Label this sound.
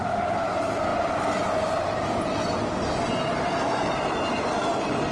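freight train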